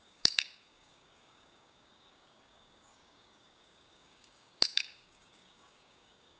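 A dog-training clicker sounding twice, about four seconds apart. Each is a sharp two-part click-clack of press and release, marking the puppy's correct behaviour.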